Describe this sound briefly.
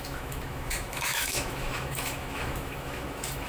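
Crisp pani puri shells crunching and cracking.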